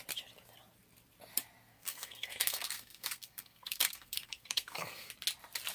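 Folded paper leaflet being unfolded and handled, crinkling and rustling in a run of short crackles that grows busiest from about one and a half seconds in.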